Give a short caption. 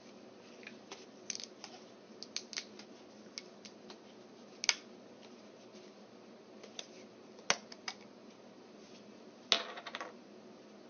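A beer bottle being handled and its closure worked open by hand: scattered small clicks and scrapes.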